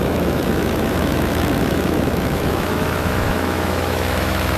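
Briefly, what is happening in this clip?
Vittorazi Moster 185 single-cylinder two-stroke paramotor engine and propeller running steadily at cruise power in flight, with wind hiss on the microphone.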